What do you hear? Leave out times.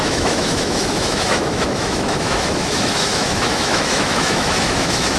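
A steam-hauled heritage passenger train running along the line, heard from a carriage window: a steady rumble and rattle of carriage wheels on the track.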